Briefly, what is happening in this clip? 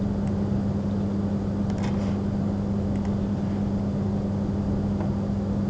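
Steady low electrical hum with background hiss, unchanging throughout, with a few faint clicks scattered through it.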